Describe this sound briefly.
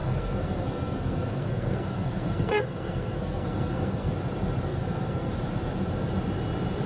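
Car driving along a road, heard from inside the cabin: a steady engine and road rumble.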